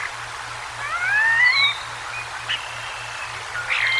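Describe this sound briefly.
Wild songbirds calling.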